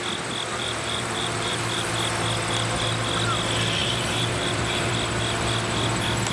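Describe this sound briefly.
Norfolk Southern AC44C6M diesel-electric locomotive (GE 7FDL-16 engine) approaching with its engine compartment doors left open: a steady low engine drone that grows gradually louder.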